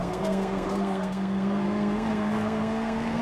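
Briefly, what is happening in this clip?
Rally car engine heard from inside the cockpit, running hard at high revs on a twisty stage.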